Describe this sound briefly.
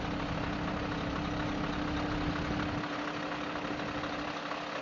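Scania R620's V8 diesel engine idling steadily.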